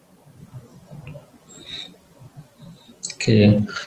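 A few faint computer-mouse clicks over near silence, then a short spoken word near the end.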